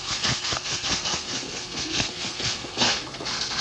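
Airsoft BBs rattling as they are poured and shaken into a clear plastic container, in quick rhythmic bursts of about six a second, with a louder rattle about three seconds in.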